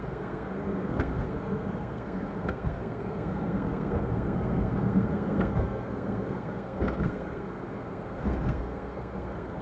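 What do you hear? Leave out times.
Cabin noise of a Daihatsu Move kei car on the move: its small three-cylinder engine hums under steady road and tyre noise, with a few brief knocks.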